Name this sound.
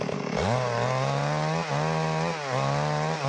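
chainsaw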